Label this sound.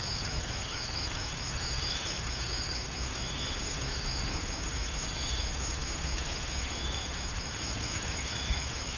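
cricket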